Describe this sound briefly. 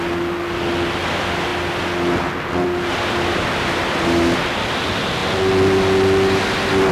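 Onboard sound of a radio-controlled P-51 model plane in flight: the motor and propeller hum steadily under loud wind rush.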